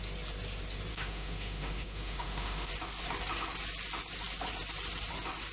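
Chopped garlic sizzling in hot sesame oil in a nonstick kadai, stirred with a wooden spatula that scrapes and knocks against the pan a few times.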